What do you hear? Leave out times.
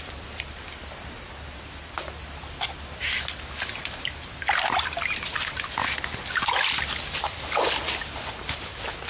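Scattered clicks of clam shells knocking together and wet mud sloshing as the clams are scooped up by hand.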